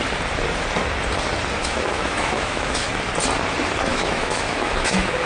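Heavy rain falling steadily, a constant hiss with frequent sharp taps of single drops striking nearby surfaces.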